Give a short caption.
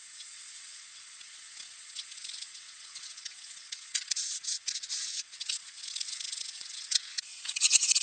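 Sandpaper rubbed by hand over a hand plane's wooden rear handle (tote).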